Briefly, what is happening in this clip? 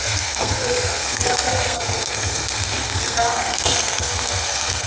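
Chopped red onion sizzling and crackling as it fries in hot mustard oil and refined oil in an aluminium kadai. In the later part a metal spatula scrapes and stirs the onion around the pan.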